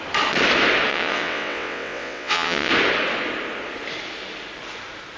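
Squash ball struck twice, about two seconds apart, each a sharp double smack followed by a long echo dying away in the hard-walled squash court.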